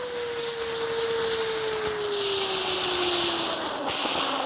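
A Bambara ground spinner firework spinning fast on the ground and throwing sparks: a steady, loud rushing hiss with a whistle-like tone that slowly falls in pitch as it spins.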